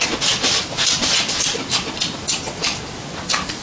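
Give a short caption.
A man eating roast chicken with his hands: irregular close-up chewing, lip-smacking and gnawing on the meat, a scatter of short wet clicks and smacks.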